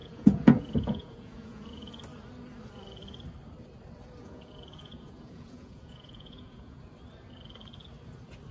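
Wooden hive frames knocking a few times about half a second in as a frame is worked loose, over the steady low hum of honeybees. A short, high chirping trill repeats every second or so in the background.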